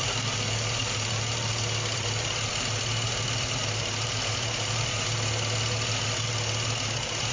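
Ford 200 inline-six engine running steadily with a strong, even low hum. The engine has a pinhole vacuum leak at a brazed joint of the head's two-barrel conversion.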